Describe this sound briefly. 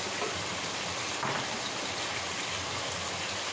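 Potatoes, onions and tomatoes frying in a pot with a steady sizzle, with a metal spoon stirring and scraping.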